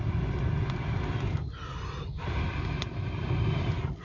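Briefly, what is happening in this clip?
A person blowing long, steady breaths into a smoking tinder bundle and kindling to coax the embers into flame.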